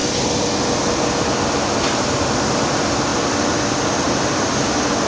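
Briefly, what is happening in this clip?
Steady mechanical noise of running machinery or a fan, an even hiss and hum with a faint steady tone, unchanging throughout.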